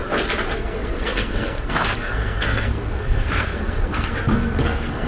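Slow footsteps scuffing and crunching on a gritty, debris-strewn concrete floor, a few soft steps spaced about a second or more apart over a low steady rumble.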